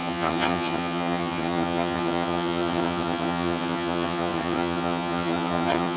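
Steady low mechanical room hum, like a fan or air handling, with a few light clicks about half a second in and one more near the end.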